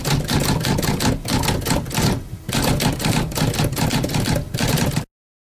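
Typewriter typing: a quick run of rapid keystroke clicks with a brief pause about halfway, stopping abruptly about five seconds in.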